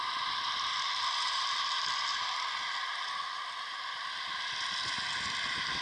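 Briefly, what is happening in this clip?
John Deere 7310R tractor working under load, pulling a seven-furrow Kverneland reversible plough: a faint, steady engine and drivetrain whine heard from a distance, slowly growing louder as the tractor comes closer.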